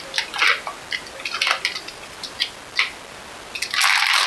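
A few faint clicks and taps, then, about four seconds in, louder crinkling of a plastic wrapper being handled and pulled at.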